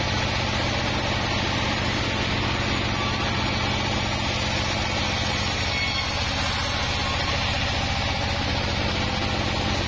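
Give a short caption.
Diesel-driven band sawmill running steadily: engine hum under the whir of the spinning band saw blade.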